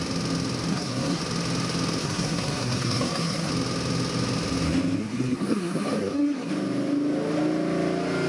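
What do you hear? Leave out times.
Chevy LS3 416 cubic inch stroker V8 on an engine dynamometer doing a sweep run. It idles.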